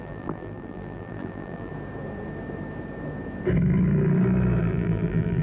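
Horror film soundtrack: a low, steady rumbling drone with a thin high tone running through it, then a sudden loud low rumbling chord about three and a half seconds in that holds.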